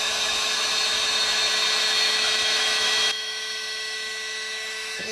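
Heat gun blowing hot air steadily to shrink the heat-shrink tubing on crimp connectors, a blower hum with a steady whine. About three seconds in it drops to a lower, quieter level.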